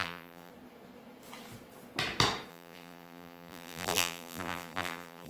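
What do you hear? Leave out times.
Tarot deck being shuffled by hand: a series of soft card snaps and slaps.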